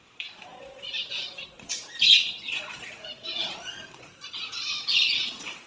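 Small finches fluttering their wings and giving high chirping calls as they are let out of a cloth bag into a wire cage. The loudest bursts come about two seconds in and again about five seconds in.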